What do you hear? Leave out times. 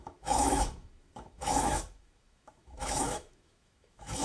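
Large coarse hand file rasping across a brass keyhole escutcheon clamped in a vise.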